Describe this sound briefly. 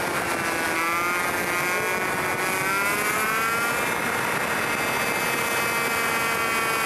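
Honda CT110 postie bike's small single-cylinder engine running under way.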